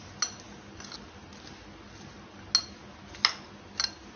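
Metal spoon stirring chickpea chaat in a glass bowl, clinking against the glass with about six sharp clinks at uneven intervals.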